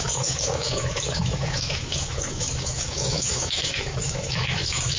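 Breaded kebabs shallow-frying in hot oil in a frying pan, sizzling steadily with frequent small crackles.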